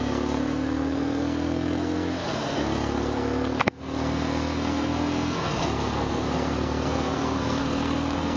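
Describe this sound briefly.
Motorcycle engine accelerating through the gears.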